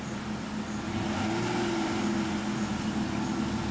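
A motor vehicle's engine running steadily, growing louder about a second in, with a low hum and a slight rise in pitch.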